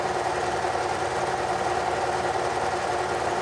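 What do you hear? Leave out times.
Film projector running steadily.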